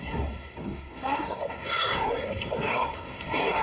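Young goats bleating: a few high, quavering calls, the first about a second in and another near the end.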